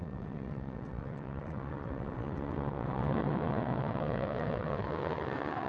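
Jet engines of a formation of F-14 Tomcat fighters flying low overhead: a loud rushing jet noise that builds for about three seconds, then a whine that falls in pitch as they pass.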